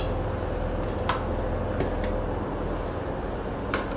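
Steady low drone of a ship's engines and machinery heard from inside the accommodation, with a faint steady tone in it. A few light clicks and knocks sound over it, near the start, a little after a second in, and near the end.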